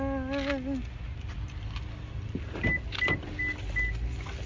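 A car's warning chime beeps four short times, with a few clicks from the door just before, as the driver opens up and gets in. A low rumble runs underneath, and a held pitched note ends about a second in.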